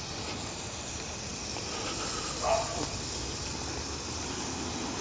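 Steady hiss of steam from a fired vertical fire-tube boiler, with one short, faint sound a little past halfway.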